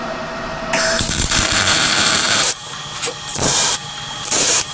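Welder tack-welding a steel shock-mount plate onto a kart frame: one burst of welding noise of about a second and a half, then three short tacks.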